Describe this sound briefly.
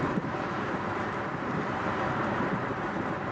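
A car driving along a city road: steady tyre and engine noise.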